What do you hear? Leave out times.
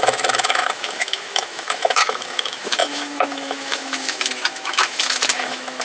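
Light clicks and small metallic rattles as the electric motor's end bell and its switch housing and wiring are handled and worked with a screwdriver.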